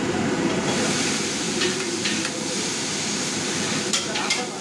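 Thin noodles being stir-fried in a large steel wok: a metal spatula and ladle scrape and clink against the pan over a steady frying hiss. There are sharp clinks about two seconds in and a quick run of them near the end.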